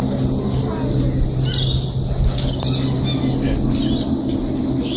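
Outdoor ambience: a steady high insect drone with a few short bird chirps over a low steady hum, and two light clicks.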